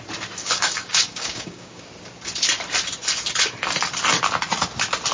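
Foil wrapper of a Topps Opening Day baseball card pack crinkling and tearing as it is pulled open by hand, in a few spells of crackling with a short pause about two seconds in.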